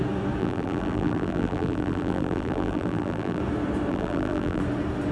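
Singapore MRT train running, heard from inside the carriage: even rolling noise under a steady low hum.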